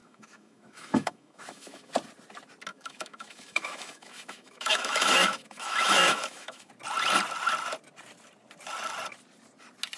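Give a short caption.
Silk mawata tsumugi kimono fabric rustling and rubbing in irregular swishes as it is pinned and handled, with a few small sharp clicks in between.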